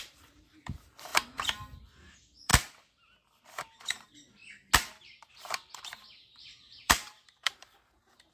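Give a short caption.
Sharp, irregular clicks and knocks of hard plastic toy guns being picked up and handled, with birds chirping in the background.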